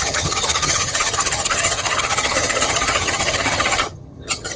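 Wire balloon whisk beating eggs and melted butter in a stainless steel bowl: a rapid, even run of metal clinks as the wires strike the bowl's sides. It stops abruptly about four seconds in.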